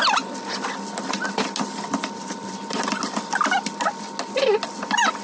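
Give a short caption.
A wooden spatula stirring and tossing sauced spaghetti and sausages in a frying pan: wet squelching squeaks that slide up and down in pitch.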